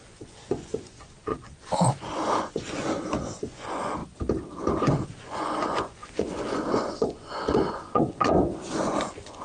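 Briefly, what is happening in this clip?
Irregular knocks and clinks of a hydraulic steering cylinder being worked into its mount at the front axle of a 1975 Ford 550 backhoe, with a person's hard breathing from the effort.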